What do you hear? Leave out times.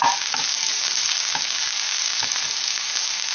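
Sliced onions sizzling in oil in a nonstick frying pan, with a wooden spatula stirring and knocking against the pan.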